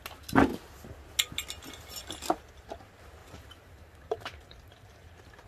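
Glass soju bottle and drinking glass being handled: a dull knock under half a second in, then a run of light clinks, and a few single ticks.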